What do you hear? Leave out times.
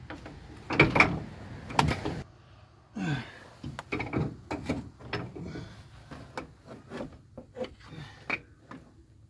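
Wrench working the last AC compressor bracket bolts in a Nissan D21 Hardbody engine bay.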